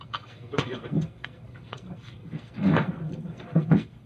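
Table sounds of a shared meal: scattered light clicks and knocks of spoons and plates, with a few short low murmurs.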